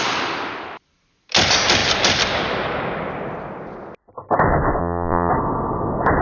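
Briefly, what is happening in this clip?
Short-barreled AK-pattern rifle firing from a bare threaded muzzle with no muzzle brake, in three rapid strings of shots.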